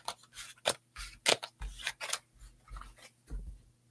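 Tarot cards being gathered up from the table by hand: quick, irregular slides, flicks and snaps of card stock against card and tabletop, with a few soft taps.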